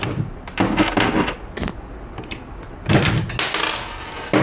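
Pliers working a pin out of a Lehui Kriss Vector V2 gel blaster's plastic receiver: about five short bouts of clicking, scraping and rattling of metal tool on plastic.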